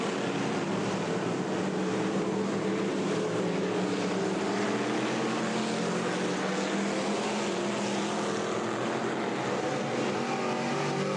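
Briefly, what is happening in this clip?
Several Modified Hobby Stock race cars running on a dirt oval, their engines overlapping in a loud, steady drone whose pitch wavers up and down as the cars go around and past.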